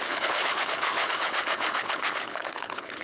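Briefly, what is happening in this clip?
Potato chip bag crinkling and rustling as it is handled, with chips pouring out of it into a camp cooking pot.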